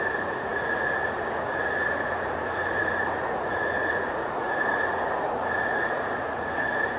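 Night insects calling in a steady high trill that pulses about once a second, over a soft hiss of night background noise.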